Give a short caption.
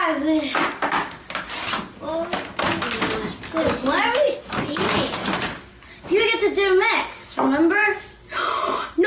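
Young girls talking, though little of it is clear words, with many short plastic clicks and knocks from a slime-making kit being stirred and handled on a table.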